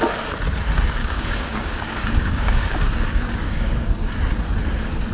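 Wind noise on the microphone over the steady rolling rumble of a Santa Cruz Bronson mountain bike's tyres on a dirt trail, with a few light clicks.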